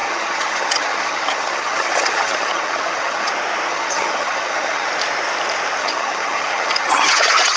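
Steady outdoor hiss of water and air with a few faint ticks. Near the end, a hooked fish splashes and thrashes at the surface beside a landing net.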